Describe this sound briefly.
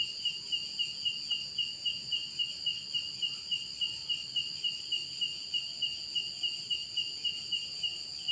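Night insects chirping.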